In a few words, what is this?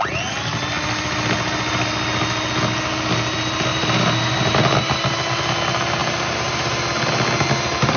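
hand mixer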